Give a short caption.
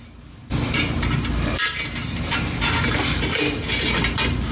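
Scattered metal clinks and scraping as a Shovelhead's chrome exhaust pipe is worked loose from the cylinder head and a wrench works its rear bracket bolt. The clinks come as a handful of sharp ones over a low rustle of handling.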